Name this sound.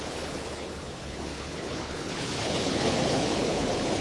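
surf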